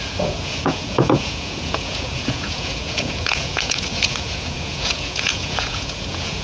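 Bars of soap knocking together a few times, about half a second in, as one is set down on the pile. Then the wrapper of a bar of Glori soap crinkling in short crisp clicks as it is handled, between about three and five seconds in.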